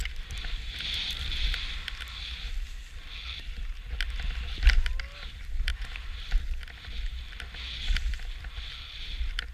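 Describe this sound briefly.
Skis swishing through deep powder snow.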